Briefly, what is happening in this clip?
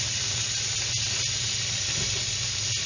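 Cubes of tuna sizzling steadily in a little hot oil in a frying pan as they are turned.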